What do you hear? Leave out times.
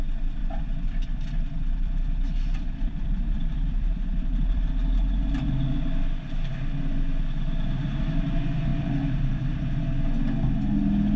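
Turbocharged Cummins NH-180 six-cylinder diesel of an International F-210D dump truck running on the move, heard loud from inside the cab.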